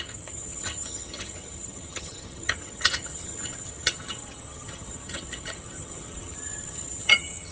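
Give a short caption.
Metal clinks and clanks of a cross-shaped lug wrench and tools on the wheel nuts as a car wheel is bolted back on.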